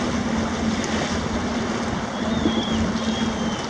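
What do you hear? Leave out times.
The Great Lakes freighter American Century passing close by.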